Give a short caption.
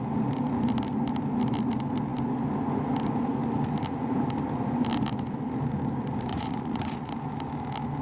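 Volkswagen Lupo GTI's 1.6-litre four-cylinder engine and tyre noise heard from inside the cabin, driving at a steady pace.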